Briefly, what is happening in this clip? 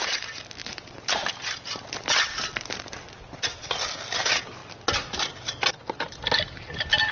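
Steel shovel digging into rocky, gravelly soil, its blade scraping and clinking against stones in many quick strokes.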